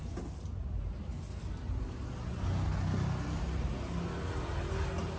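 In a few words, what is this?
vehicle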